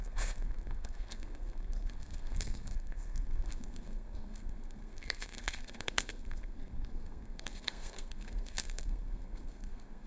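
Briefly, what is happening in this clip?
A raccoon chewing and crunching an insect held in its paws, with irregular crackling crunches throughout.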